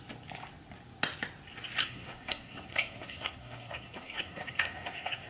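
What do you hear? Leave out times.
Close-miked chewing and biting of a buttery seafood boil, with wet mouth sounds and scattered light clicks.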